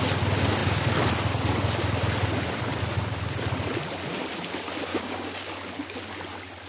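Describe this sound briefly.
A 27 ft cabin cruiser's 50 HP diesel engine running steadily at cruising speed, heard on board over the rush of the stern wash.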